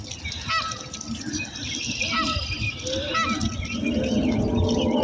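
Canada geese honking: four short honks spaced a second or two apart.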